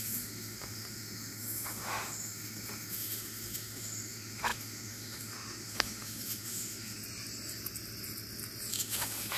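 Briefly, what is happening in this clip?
Corgi puppies, six weeks old, playing on a mat, with scattered soft clicks and rustles.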